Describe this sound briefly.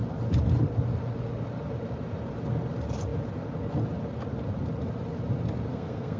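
Cabin noise of a car driving at road speed: a steady low rumble of engine and tyres, with a faint steady hum.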